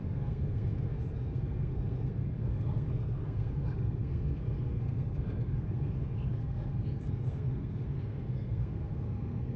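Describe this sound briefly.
Cabin noise of an Embraer 195 airliner in the climb after take-off: the steady low roar of its GE CF34 turbofans and the airflow, with two thin engine tones held steady through it.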